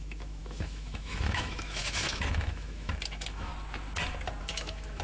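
Irregular small metallic clicks and clinks as a drill bit is fitted into an electric drill's chuck and the chuck is turned by hand.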